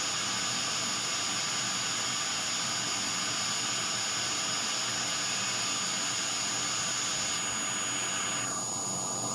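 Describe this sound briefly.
Radio receiver static from an RTL-SDR tuned near the Drake TR4's 9 MHz IF with no signal present.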